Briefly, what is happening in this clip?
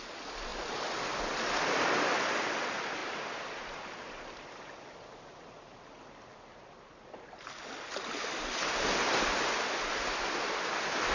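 Sea waves breaking and washing in, swelling and ebbing several times.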